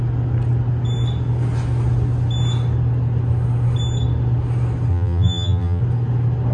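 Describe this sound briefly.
Elevator car riding upward, with a steady low hum from the car in motion.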